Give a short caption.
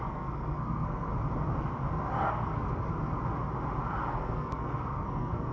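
Steady engine and road rumble of a car heard from inside its cabin as it drives, stops briefly and pulls away.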